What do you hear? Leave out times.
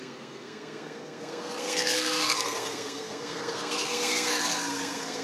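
Super late model stock cars' V8 engines running at racing speed on a short oval track. The sound swells and fades in repeated waves as cars pass, each pass falling in pitch, over a continuous engine drone from the rest of the field.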